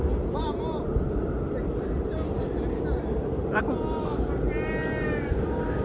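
Mountain wind buffeting a phone microphone: a steady low rumble with no break.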